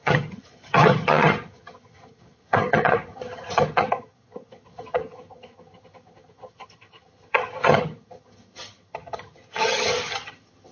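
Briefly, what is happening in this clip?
Wooden boards being handled on a wooden workbench.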